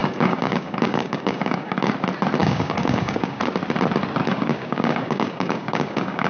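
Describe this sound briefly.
Fireworks display going off continuously.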